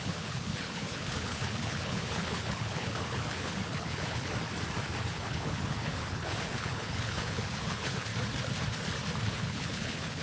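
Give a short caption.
Water rushing and splashing in a moving boat's wake, a steady loud hiss with wind buffeting the microphone.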